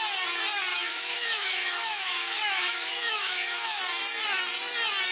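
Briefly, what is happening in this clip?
Several F2C team-racing control-line model aircraft, each with a small 2.5 cc diesel engine, running at full speed as they lap the circle together.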